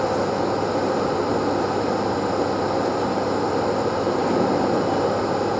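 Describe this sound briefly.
Steady room noise: an even hum and hiss, with nothing else standing out.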